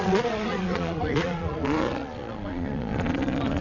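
Yamaha Banshee's two-stroke twin with aftermarket pipes, ridden hard in a wheelie. Its engine note sinks steadily in pitch as the rider backs off, with a few quick rises and falls of the throttle.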